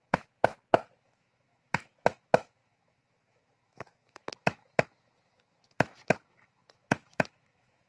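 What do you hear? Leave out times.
A curved sickle-like blade chopping garlic on a wooden cutting board.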